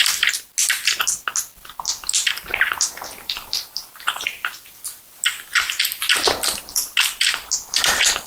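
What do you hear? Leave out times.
A kitten suckling at a small nursing bottle's teat: faint, rapid wet smacking and clicking of tongue and mouth, in runs broken by short pauses.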